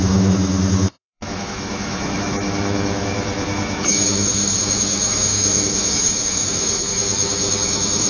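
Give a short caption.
Ultrasonic cleaning tank running.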